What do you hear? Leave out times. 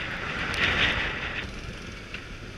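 Wind and rushing water aboard a Nautitech Open 40 catamaran sailing at about 16 knots in strong wind.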